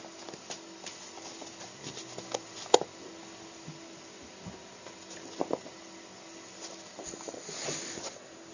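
Kitten playing on carpet with a fluffy boa toy: soft pattering, rustling and scattered light taps, with one sharp knock about two and a half seconds in and a brief rustling swish near the end.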